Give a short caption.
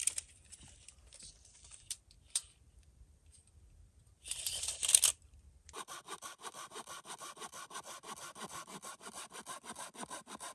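Hand saw cutting wood: a long run of quick strokes.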